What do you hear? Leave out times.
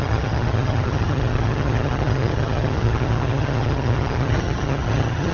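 Tugboat diesel engines running: a loud, steady deep drone that swells and eases slightly.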